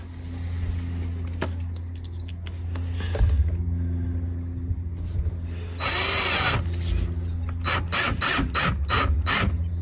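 Cordless drill driver running for about a second, driving a screw into the mounting plate of a steel barrel bolt on a wooden door, its motor pitch rising and falling. Near the end it gives a quick run of about six short, sharp bursts, roughly three a second, as the screw is driven home.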